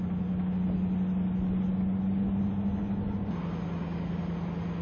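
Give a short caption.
2011 Ford Explorer SUV driving at a steady cruising speed: a steady engine hum over tyre and road noise.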